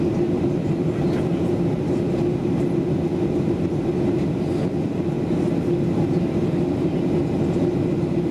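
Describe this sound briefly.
Steady drone of a Boeing 737 airliner's cabin in flight, the jet engines and the airflow over the fuselage heard from a window seat. The aircraft is descending toward landing. A strong low hum sits under the rush, and there are a couple of faint ticks.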